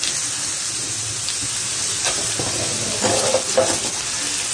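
Oil sizzling steadily in a pan of tempering (mustard seeds, urad dal, dried red chillies) as chopped onion goes in, with a few sharp clicks and taps in the second half.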